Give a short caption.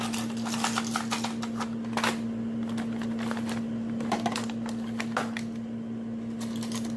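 Small cardboard medicine boxes being rummaged for and handled.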